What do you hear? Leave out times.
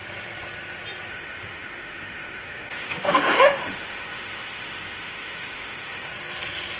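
Metal ladle scraping and clacking against an aluminium pressure-cooker pot as grated carrots are stirred and fried in ghee for gajar ka halwa, over a steady sizzle and a faint steady hum.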